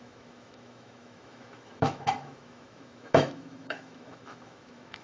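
The base of an old Eskimo model 10103 electric fan knocking down onto a wooden desk: a quick double knock about two seconds in and a louder single knock a little over a second later, followed by a few light clicks as it is handled.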